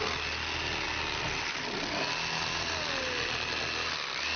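Electric fillet knife running steadily, its motor buzzing with a low hum as the blades saw into a crappie.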